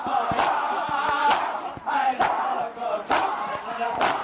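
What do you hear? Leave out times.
A crowd of mourners doing matam.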